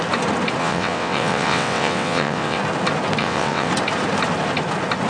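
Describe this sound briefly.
Heavy rain striking a truck cab's windshield and roof, heard from inside the cab: a dense hiss of rain with many sharp ticks of single drops.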